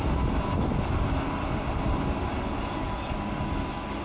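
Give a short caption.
Blue articulated city tram running across an intersection and moving away.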